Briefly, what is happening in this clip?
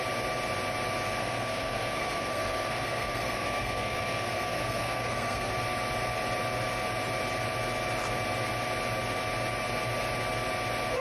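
3D printer running mid-print: a steady fan hum with a few held machine tones.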